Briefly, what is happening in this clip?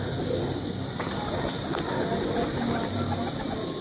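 Domestic pigeons cooing faintly in soft, repeated low murmurs, with a steady high-pitched tone in the background and a few light clicks.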